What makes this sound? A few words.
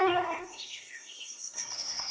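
animals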